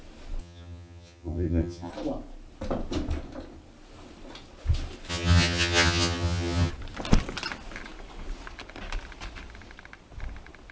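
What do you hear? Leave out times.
Handling noise of a textile luggage bag being carried into a hotel room: repeated knocks, clicks and rustles, with a door.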